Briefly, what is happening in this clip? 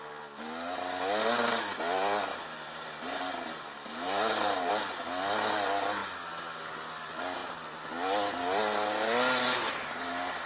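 Husaberg TE 300 enduro motorcycle's single-cylinder two-stroke engine being ridden hard, revving up and easing off over and over as the throttle is worked. The pitch rises and falls many times.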